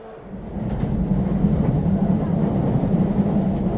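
Steady rumble of a passenger train running, heard from inside the carriage; it swells up about half a second in and then holds steady.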